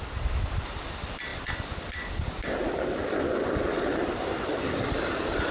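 Piezo igniter of a SOTO Regulator gas camping stove clicking four times, after which the burner catches and burns with a steady rushing sound. Wind buffets the microphone throughout.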